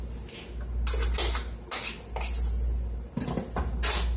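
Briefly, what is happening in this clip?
Seasoning salt shaker handled over a plastic food bag: a few light clicks and rustles as it is shaken.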